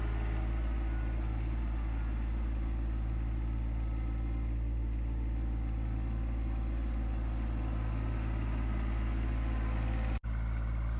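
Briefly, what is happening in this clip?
John Deere 2025R compact tractor's three-cylinder diesel engine running at a steady speed as the tractor drives.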